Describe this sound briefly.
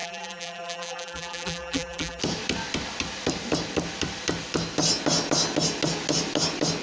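Claw hammer tapping a small piece of thin sheet metal against the edge of a wooden workbench, bending over a fold to form a lock seam for a gutter.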